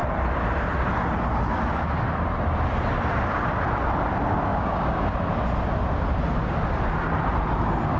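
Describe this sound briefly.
Steady road-traffic noise from cars driving past on a multi-lane road.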